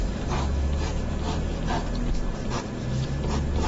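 Pen writing on paper: faint, irregular scratching strokes as a box and lines are drawn, over a low steady room hum.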